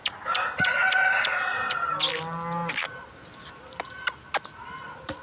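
A rooster crowing: one drawn-out crow lasting about two seconds, starting about half a second in, with sharp clicks scattered around it.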